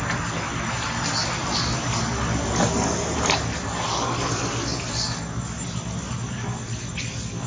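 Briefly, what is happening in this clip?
A steady high-pitched insect drone, with a few sharp clicks scattered through it.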